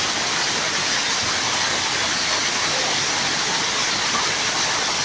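A steady, even hiss, strongest in the high range, with no distinct sounds standing out.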